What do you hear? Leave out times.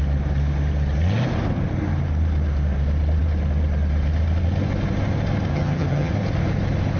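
1968 Corvette L68 427 cu in big-block V8 idling with a lumpy, steady note through its exhaust.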